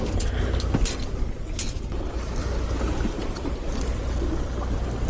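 Steady low rumble of a boat with wind on the microphone, broken by several sharp clinks of metal as wire-mesh crab pots are handled and baited.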